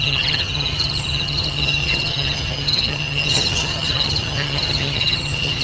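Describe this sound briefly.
Insects chirping in steady, evenly spaced pulses, with two rhythms overlapping.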